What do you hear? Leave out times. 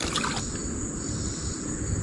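Irregular light clicks and scrapes from landing and handling a small crappie in a boat.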